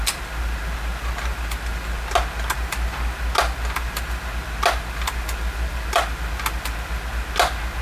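Daisy PowerLine 901 multi-pump air rifle being pumped: five sharp clacks about one every 1.3 seconds, each a stroke of the pump forearm, with lighter clicks between.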